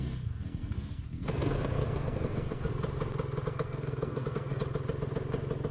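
Dirt bike engine running at low revs, then, after a cut about one and a half seconds in, a dirt bike idling steadily and louder, with a rapid, even putter.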